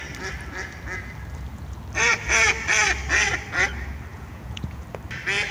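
Mallard ducks quacking: a few faint quacks at first, then a run of about six quacks in quick succession starting about two seconds in, and two or three more near the end.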